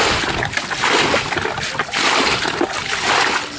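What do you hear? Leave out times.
Muddy water being scooped with a plastic basin and flung out of a ditch.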